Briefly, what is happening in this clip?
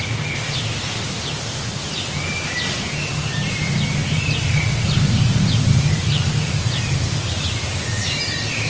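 Outdoor ambience.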